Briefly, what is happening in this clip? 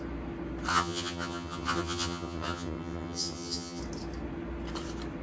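A plastic spoon scooping and shaking spice powder over raw chicken in a stainless steel bowl, giving scattered light clicks and taps. A steady low hum runs underneath.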